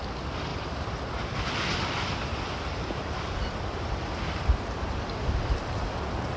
Soundscapes > Nature
Windy stormy atmosphere
atmosphere, country, farmlife, field-recordings, stormy, windy, winter